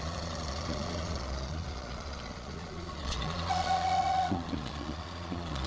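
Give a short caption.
Diesel engine of a Daewoo/Doosan wheeled excavator running under load as it digs, swelling and pulsing as the hydraulics work, with scattered knocks and scrapes from the bucket biting into and dragging through dry soil.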